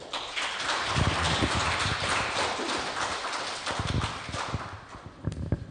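Audience applauding: dense clapping that swells within the first second and fades out near the end.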